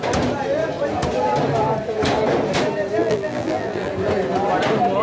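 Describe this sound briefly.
Large knife chopping through the flesh and bone of a big goonch catfish, sharp strikes at irregular intervals, under steady chatter of voices.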